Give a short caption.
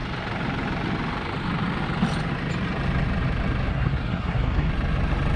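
Farm tractor's diesel engine working hard under load as it pulls a stuck tractor out of a hole.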